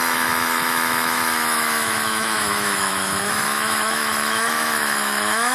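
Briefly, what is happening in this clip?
Two-stroke petrol disc cutter running at high revs while cutting through concrete paving flags, the engine note sagging and recovering several times as the blade bites.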